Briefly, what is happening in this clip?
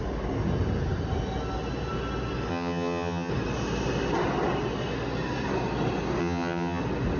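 R142-series New York City subway express train running into the station alongside the platform and slowing to a stop, with continuous wheel and motor noise and a steady low hum.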